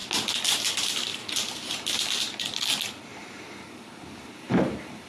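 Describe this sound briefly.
Rapid clicking and rattling, like fast typing, from kittens scrambling and pouncing at a wand toy with a dangling ball.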